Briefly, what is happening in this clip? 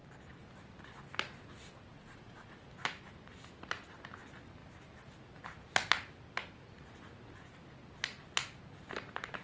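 Pen writing on a white padded envelope: short, irregular strokes of the tip on the paper, with small pauses between letters.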